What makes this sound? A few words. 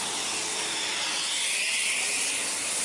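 bus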